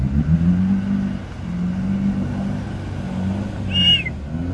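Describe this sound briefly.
Off-road 4x4's engine revving up and down over and over.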